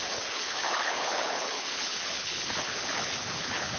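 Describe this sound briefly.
Skis sliding and scraping over snow during slow snowplow turns: a steady hiss.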